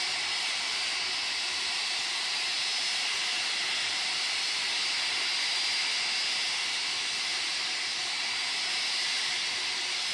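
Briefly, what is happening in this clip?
Rolls-Royce RB211-524GT turbofan on a Boeing 747-400 running steadily during a ground engine run: a loud rush of air with a steady high whine over it.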